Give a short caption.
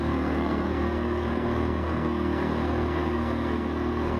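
Suzuki 2.5 hp single-cylinder four-stroke outboard motor running steadily, pushing a small boat along.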